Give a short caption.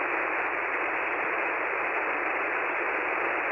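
Ham radio receiver hiss on the 40-metre band in SSB mode, held to the narrow voice passband of the receive filter: an empty channel while the other station is unkeyed. It dips as the last transmission drops out.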